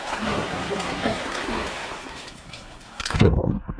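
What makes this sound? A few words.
water splashing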